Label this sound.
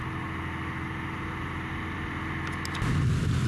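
diesel engine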